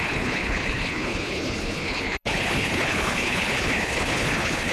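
Swollen river rushing over rapids, a steady, even roar of water, cut off for an instant about two and a half seconds in.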